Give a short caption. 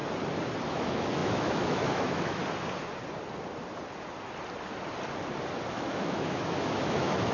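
Ocean waves breaking and washing ashore, the hiss of surf swelling and fading in slow surges.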